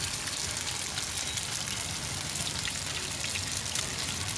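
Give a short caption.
Oil sizzling and crackling steadily as round chive-flecked dough cakes shallow-fry in a large flat griddle pan.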